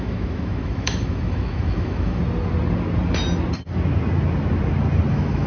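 A metal wrench clinking against a motorcycle's front axle fittings: one sharp ringing clink about half a second in and a few quicker clinks a little after halfway, over a steady low rumble.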